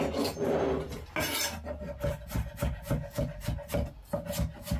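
A clatter of kitchen utensils with a sharp knock, then a chef's knife chopping water chestnuts on a wooden end-grain cutting board: a steady run of quick strokes, about three a second, from about two seconds in.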